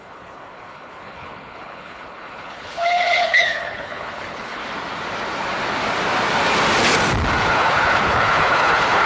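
Steam locomotive approaching, its exhaust and running noise growing louder. About two and a half seconds in it gives a short whistle that sags in pitch at the end. Near the end it passes close in a louder rush, with a steady high note held over the last two seconds.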